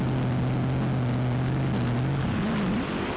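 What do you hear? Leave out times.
Front-engine dragster's engine running through open headers, a loud steady idle heard from just behind the engine.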